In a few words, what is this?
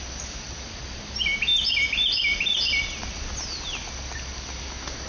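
bird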